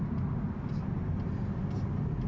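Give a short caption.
Steady low rumble of a car driving at speed, heard from inside the cabin: tyre, engine and wind noise.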